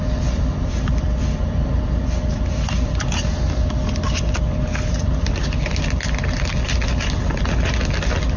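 Scattered light clicks and crinkling from a small plastic zip bag being handled, over a steady low rumble with a faint hum.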